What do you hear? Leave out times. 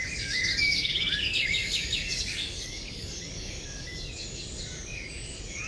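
Several songbirds singing and calling together.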